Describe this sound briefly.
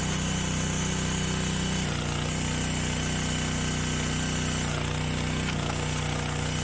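Briggs & Stratton 6.5 HP petrol engine on an 18-ton hydraulic log splitter running steadily, its note shifting a few times as the ram works through logs.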